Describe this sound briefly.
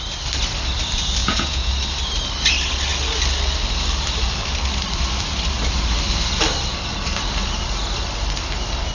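Abalone in their shells sizzling on a wire grill over glowing charcoal: a steady hiss with scattered sharp pops and crackles over a low hum.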